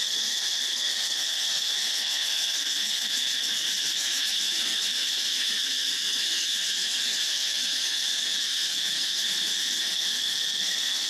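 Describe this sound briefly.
Cicadas singing in a loud, steady, high-pitched drone that never breaks.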